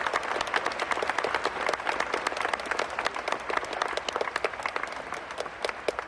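A large audience applauding, the clapping thinning out to scattered separate claps near the end.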